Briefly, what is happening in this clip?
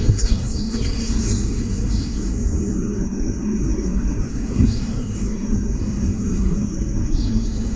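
Summer insects buzzing in a steady high drone, with a few short bird chirps and scattered sharp clicks and knocks over a low steady hum.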